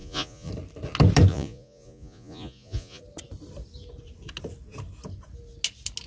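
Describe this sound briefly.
Hands handling a car's in-line fuel filter and its plastic quick-connect fuel line fittings: irregular clicks, knocks and scrapes.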